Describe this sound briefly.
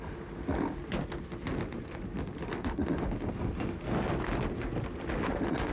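Dry straw burning in a clay hearth, with irregular crackling and popping.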